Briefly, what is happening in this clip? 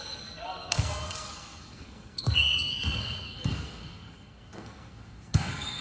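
Indoor volleyball play in a large, echoing sports hall: repeated sharp thuds of the ball being hit and bouncing, brief squeaks of court shoes on the wooden floor, and players shouting calls in two bursts.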